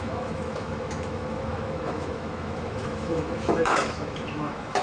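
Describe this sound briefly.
Metal tongs clinking against a wire fryer basket and a steel tray as falafel balls are picked out, with scattered small clicks over a steady hum.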